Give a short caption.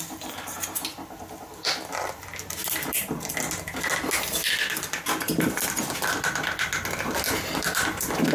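Handmade wooden lure's wooden lip wedged in a slotted wooden block and levered hard: irregular clicks, knocks and creaks of wood against wood.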